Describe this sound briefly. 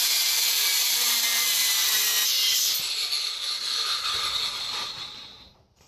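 Angle grinder with a cut-off wheel cutting through a metal bracket arm held in a vise.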